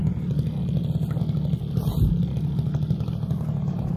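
Two-stroke brush-cutter engine, rigged as a longtail boat motor, running steadily at an even pitch.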